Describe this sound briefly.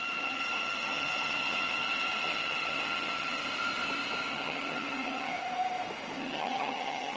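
Thameslink Class 700 (Siemens Desiro City) electric multiple unit pulling away from the platform.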